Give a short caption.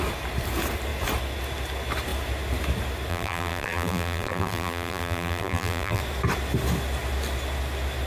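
A handful of scattered light knocks and clicks over a low steady hum.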